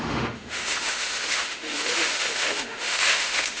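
Dried linden leaves and blossoms rustling and crackling as a hand handles them on a drying rack, with a faint voice murmuring.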